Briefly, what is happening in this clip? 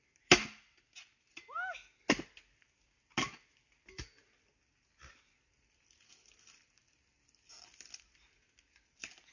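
Axe blows splitting a log, each a sharp wooden crack.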